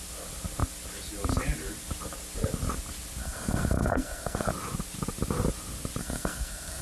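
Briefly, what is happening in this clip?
Irregular low thumps and rustles in the room, scattered through the stretch.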